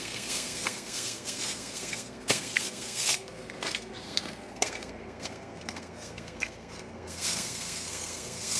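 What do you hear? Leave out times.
Large plastic sacks rustling and crinkling as they are carried on the shoulder and handled, with scattered knocks and footsteps. A steady low hum runs underneath.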